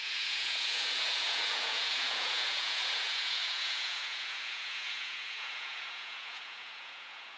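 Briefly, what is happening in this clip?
A train passing over the level crossing.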